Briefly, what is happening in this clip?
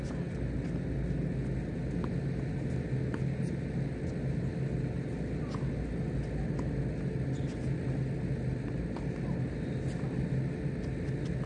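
Steady low rumble.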